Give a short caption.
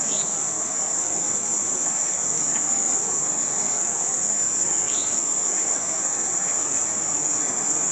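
Insects trilling in one continuous, steady high-pitched drone.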